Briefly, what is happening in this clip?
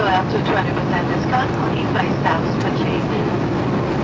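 Steady in-flight cabin drone of an Airbus A340-300, the low hum of its four engines and the airflow.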